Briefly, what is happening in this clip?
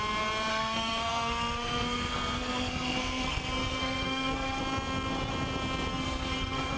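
IAME Leopard 125cc two-stroke kart engine at racing speed, heard on board.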